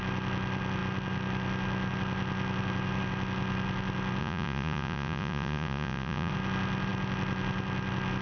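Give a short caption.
Ultralight floatplane's pusher engine and propeller running steadily in level flight, a constant, unchanging drone.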